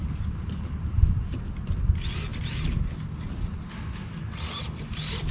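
Electric RC cars' motors whining in short bursts of throttle, about three times, over a steady low rumble.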